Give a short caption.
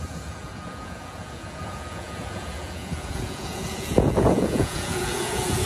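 JR East 209 series electric train running into the station along the platform. Its rumble grows as it approaches.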